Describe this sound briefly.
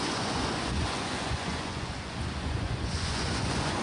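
Small sea waves breaking and foaming up the sand in a steady rush of surf.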